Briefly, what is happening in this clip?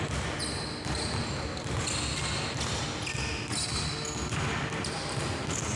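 Basketballs being dribbled on a wooden gym floor, repeated bounces ringing in a large echoing sports hall.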